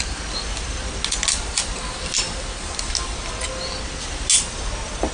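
Sharp clicks and snaps from a Nikon Coolpix S02 compact camera's housing as it is pried apart with a pry tool and its front shell is unclipped from the body. There are about half a dozen clicks, the loudest about four and a half seconds in.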